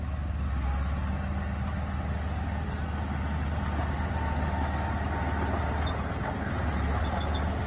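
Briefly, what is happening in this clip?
Diesel engine of earthmoving machinery (a mini bulldozer or dump truck) running steadily with a deep hum.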